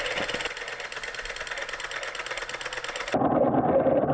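A multi-cylinder 3D-printed solenoid engine runs fast, driving a model boat's propeller. Its solenoids make a rapid, even clatter. A little over three seconds in, the same clatter turns abruptly louder and more muffled.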